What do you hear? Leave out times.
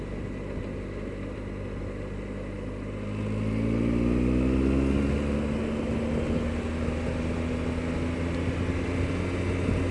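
Triumph Explorer motorcycle's three-cylinder engine cruising steadily under wind noise.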